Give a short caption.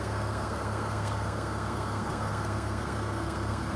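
Steady low hum of a machine running, unchanging throughout.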